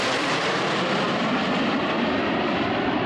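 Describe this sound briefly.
Formation of Canadair CT-114 Tutor jets passing overhead, their single turbojet engines making a loud rushing jet noise.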